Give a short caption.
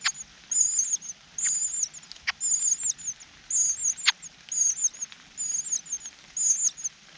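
Cuckoo chick begging.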